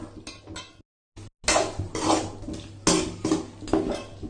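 Metal ladle scraping and clinking against the sides of a metal cooking pot as a thick chicken curry is stirred: several separate scrapes, with a brief total dropout about a second in.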